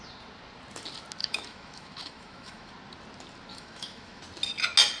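A metal spoon clicking and clinking against a cup and other tableware as someone eats, with scattered light taps and a louder clatter near the end.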